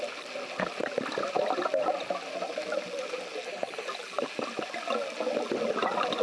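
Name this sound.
scuba bubbles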